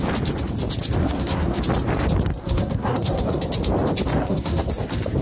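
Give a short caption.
A horse galloping over a wet shingle-and-shell beach: a fast, continuous run of hoofbeats crunching on the stones, heard from the saddle.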